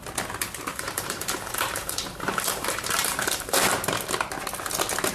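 Foil-lined potato chip bag crinkling as hands pull it open, with one sharp louder tear a little under four seconds in.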